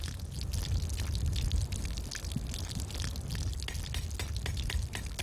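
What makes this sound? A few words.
water filter pump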